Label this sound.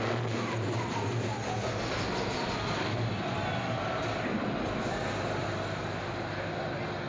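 tractor engine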